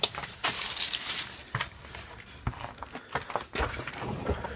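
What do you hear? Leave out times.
Footsteps crunching over fallen plaster and debris on a littered floor.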